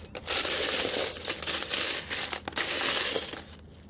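Small glass scraps (fused-glass cutoffs) clinking and rattling against each other in a plastic tub as a hand sifts through them, a dense clatter that stops near the end.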